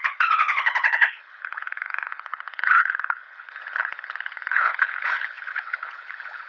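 Dolphins chattering: rapid clicking pulse trains and short gliding squeaks. The sound is thin and cut off in the bass, as heard through a telephone.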